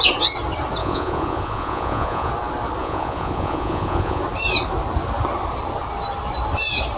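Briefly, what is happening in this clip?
Songbirds chirping in the trees, faint: short high calls and little trills scattered throughout, with a few sharp ticks.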